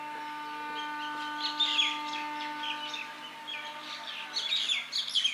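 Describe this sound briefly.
Birds chirping in quick, high clusters.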